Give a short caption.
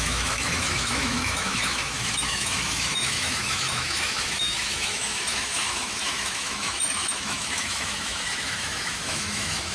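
Battery-powered plastic toy trains running on plastic track: a steady small-motor whir with clicking and rattling of the wheels over the track.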